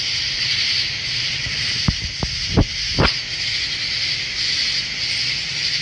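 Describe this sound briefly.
Katydids calling at night.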